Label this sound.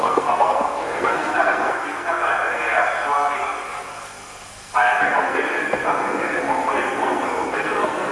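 PA announcement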